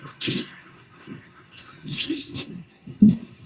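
Cold tap water from a kitchen faucet splashing over a lock of raw wool as it is rinsed and squeezed by hand in a stainless steel sink, coming in short uneven spells, with one sharper sound shortly before the end.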